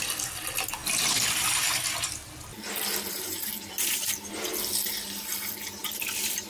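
Water poured from a plastic measuring cup into a steel bowl, cup by cup, in several short splashing pours. The longest and loudest comes about a second in.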